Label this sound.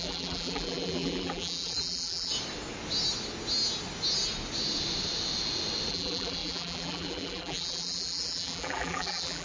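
cicada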